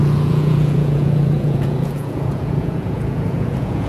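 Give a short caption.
Road traffic: a motor vehicle passes.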